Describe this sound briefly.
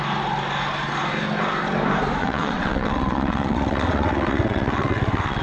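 AH-64D Apache attack helicopter flying a display, the steady sound of its rotor and twin turboshaft engines, whose pitch sways as it banks and turns.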